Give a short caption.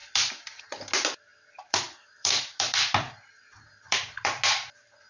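About a dozen short, sharp clicks and splats in quick groups: chilli sauce squeezed and spluttering from a plastic squeeze bottle onto raw chicken wings in a steel bowl.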